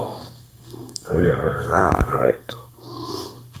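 A man's quiet, hushed speech that the words can't be made out of, in two stretches, with a few sharp clicks among it.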